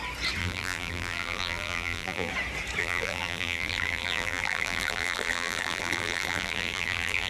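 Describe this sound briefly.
Large flock of young chicks peeping continuously, with scattered light knocks.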